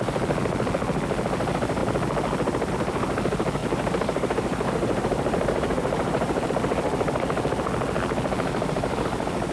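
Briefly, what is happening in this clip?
Steady engine and road noise of a moving fire truck, heard from inside the cab.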